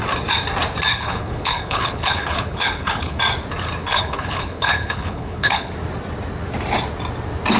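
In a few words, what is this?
ceramic bowls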